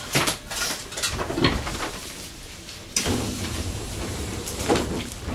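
A string of irregular knocks and short clatters over a low rumble inside a Shin-Keisei 8900 series commuter train carriage.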